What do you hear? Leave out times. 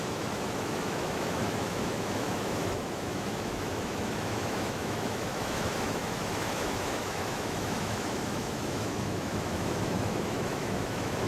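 Ocean surf breaking and washing over the rocks of a rocky shore: a loud, steady rush of water.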